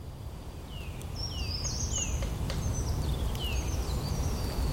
Court-St.-Étienne, Belgique - In the forest
Spring time ambiance in a timberland, distant sound of forest birds as Common Chaffinch and Common Chiffchaff.
Court-St.-Étienne, Belgium, 16 April 2018